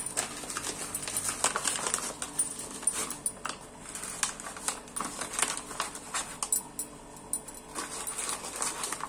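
Light rustling and scattered clicks as rolled socks are handled and pushed into an empty soap carton.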